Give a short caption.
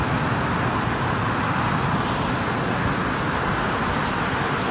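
Steady jet engine noise from an airliner climbing away after takeoff.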